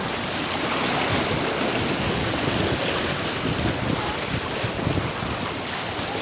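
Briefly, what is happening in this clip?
Heavy-swell surf and seawater rushing across a sandy beach: a steady, continuous wash of breaking, foaming water.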